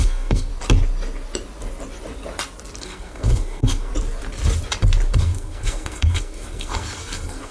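Close-miked eating: wet chewing and lip smacks from a mouthful of rice and curry, with fingers mixing rice on a metal plate. Irregular sharp clicks and soft thuds come every half second or so.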